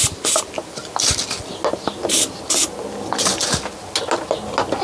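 Several short hissing bursts of PlusGas penetrating oil from an aerosol can, mixed with light clicks and knocks of handling.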